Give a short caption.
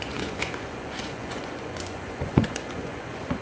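Trading card handled in gloved hands: faint rustles of a plastic card sleeve and a few light clicks.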